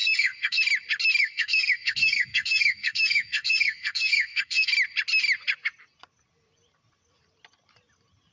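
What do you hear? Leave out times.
Francolin (teetar) calling.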